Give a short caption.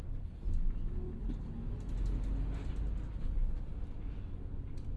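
Inside a moving city bus: the diesel engine rumbles as the bus gets under way.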